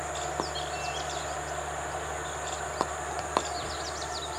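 Steady outdoor background noise with faint high chirps and three sharp clicks: one early, then two about half a second apart past the middle.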